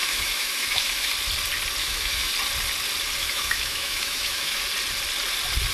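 Batter-coated pike fillets shallow-frying in hot oil in a stainless steel skillet: a steady sizzle, with a few light clicks of metal tongs as the fillets are turned.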